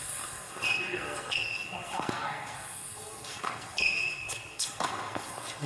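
Tennis balls struck by rackets and bouncing on an indoor hard court during a volley drill: a few sharp pops about a second apart, echoing in the large hall.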